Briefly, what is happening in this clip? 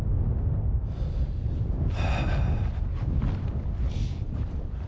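Strong wind buffeting the microphone, a steady low rumble.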